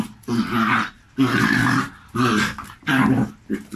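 A dog growling in a string of short growls, about six in four seconds.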